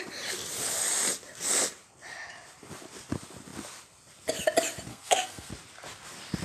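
A boy coughing and sniffing in short bursts close to a phone's microphone; he says he has the flu.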